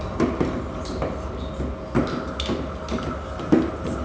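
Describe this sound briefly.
Irregular light clicks and knocks of bobbins being moved on a braiding stand, over faint sustained tones.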